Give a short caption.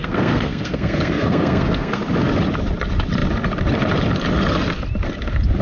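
Sailcloth rustling and flapping as a sail is hoisted up the mast, an uneven noise that swells and fades with small clicks and knocks mixed in.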